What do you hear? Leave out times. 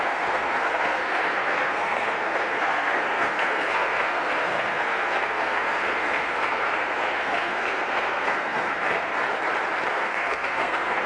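Large audience applauding, a steady unbroken ovation.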